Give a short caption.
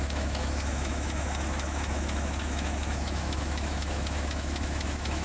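Black gram thresher running steadily: a constant low engine hum under an even, noisy hiss from the threshing machinery.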